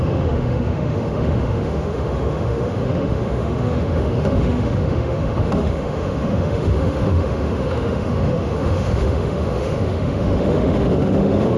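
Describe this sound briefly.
Autocar garbage truck with a McNeilus automated side-loader body.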